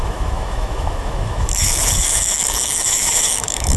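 A spinning reel being cranked to retrieve the line: about two seconds in, a steady high whirring hiss of the turning reel starts, over a low rumble.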